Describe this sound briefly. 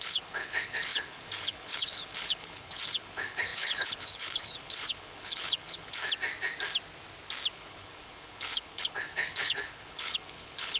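Common kingfisher calls.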